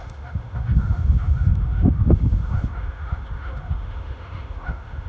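Wind rumbling and buffeting on the microphone, with short, scattered waterfowl calls over it.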